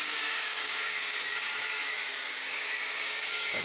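A handheld power tool running steadily with a high, hissing whir while glaziers fit aluminium-framed glass windows.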